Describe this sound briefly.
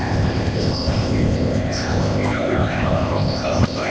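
A basketball being dribbled on a hardwood gym floor, with sneakers squeaking and players and spectators calling out and talking, all echoing in a large gym.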